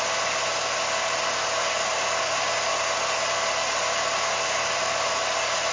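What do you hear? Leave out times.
An 8mm film projector running: a steady motor whir and fan hiss with a constant high whine that does not change.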